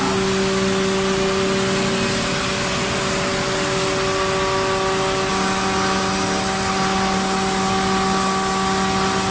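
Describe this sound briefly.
Router spindle of a CNC contour saw running at steady speed while its vertical router bit cuts a curved profile through hardwood boards: a steady pitched hum with the noise of cutting over it.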